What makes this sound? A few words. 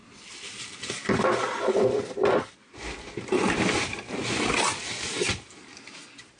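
packaging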